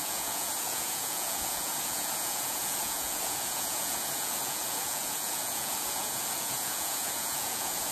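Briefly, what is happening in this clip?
Waterfall pouring over rock into a shallow plunge pool: a steady rush of falling water.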